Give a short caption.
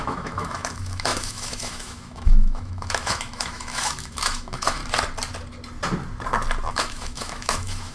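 Foil trading-card pack wrappers being torn open and crinkled by hand, in a dense, irregular run of crackles and rips.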